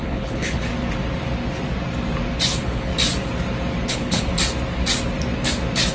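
Aerosol spray can hissing in about nine short bursts into a pistol frame, starting a little under two and a half seconds in; the first two bursts are longer than the rest.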